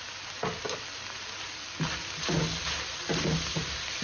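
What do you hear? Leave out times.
Beef strips with carrots and peas sizzling in a large aluminum pot, with a steady frying hiss.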